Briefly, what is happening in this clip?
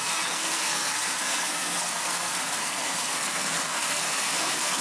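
Marx tinplate toy diesel locomotives running around three-rail tinplate track: a steady whir of the electric motors with the rattle of wheels on the metal rails, going on without a break.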